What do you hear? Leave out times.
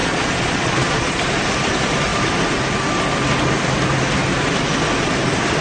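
Märklin HO model trains rolling on the layout's metal track: a steady, dense rattle of many small wheels on the rails that holds an even level throughout.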